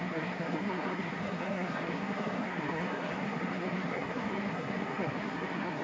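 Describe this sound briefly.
ICE 1 high-speed train standing at the platform with its ventilation and cooling fans running.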